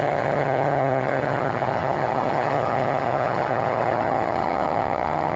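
Off-road truck engine running as it drives through shallow water, over a steady rushing splash of the wave it pushes. The engine note drops in pitch near the end as the truck goes close by.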